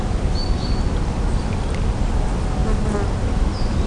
Lithuania, Azuolpamuse, mound
on the Azuolpamuse mound
12 September 2010